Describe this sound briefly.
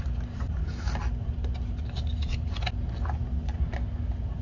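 Paper pages of a handmade gluebook being turned and handled: scattered short papery rustles and crinkles over a low steady hum.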